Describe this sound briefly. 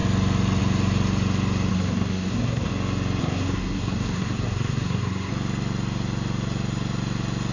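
Gasoline engine of a tracked remote-control lawn mower running steadily while the mower cuts tall grass.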